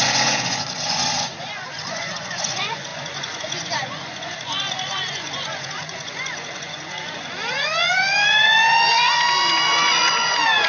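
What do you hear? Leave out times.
Demolition derby cars' engines running under crowd noise.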